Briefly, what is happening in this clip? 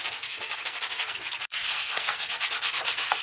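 Stiff-bristled scrub brush scrubbing a wet, soapy hard floor: a continuous scratchy back-and-forth bristle rasp with a couple of brief breaks.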